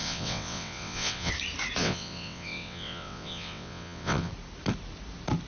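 A few light knocks over faint outdoor background noise, ending in three sharper taps about half a second apart, the last the loudest: a hard plastic toy horse figure being walked along paving.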